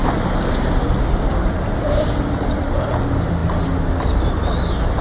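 Street traffic noise: a steady low vehicle engine rumble.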